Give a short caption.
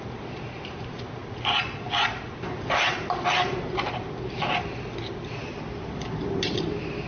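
Two metal forks clinking and scraping against each other and on a cutting board as cooked slow-cooker chicken is shredded.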